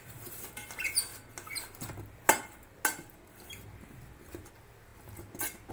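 A brush rubbing around the inside of an aluminium cake pan as it is greased with oil, with short high squeaks about half a second in and a few sharp taps against the metal.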